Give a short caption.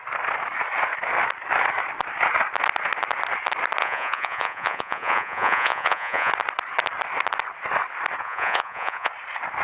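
Continuous rushing noise with dense, crackling clicks: wind and riding noise hitting a camera microphone on a moving bike.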